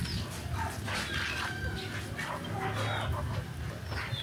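Short animal calls in the background, some with falling pitch, over a low steady hum.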